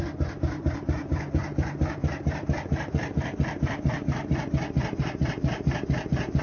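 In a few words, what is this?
hot bulb engine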